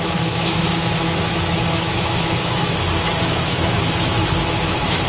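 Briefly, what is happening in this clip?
Steady background hum with an even hiss and no distinct events.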